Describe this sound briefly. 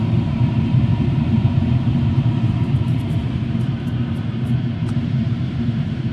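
Blower fan of a HEPA laminar flow hood running steadily, a loud even rumble with a low hum.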